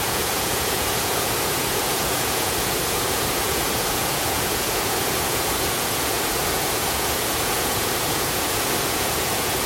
水上瀑布, 埔里鎮桃米里, Taiwan - waterfall
The sound of waterfall
Zoom H2n MS+XY +Spatial audio
28 July 2016, ~14:00